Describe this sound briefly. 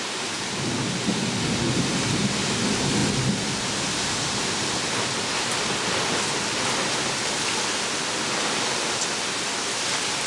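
Steady rain hissing throughout.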